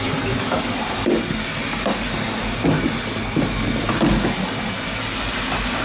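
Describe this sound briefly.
Kitchen faucet running water into a stainless steel sink and down the drain, flushing the line after a grease clog was cleared.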